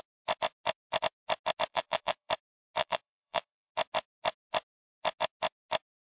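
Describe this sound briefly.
Computer mouse clicking as the Photoshop brush is dabbed and swept.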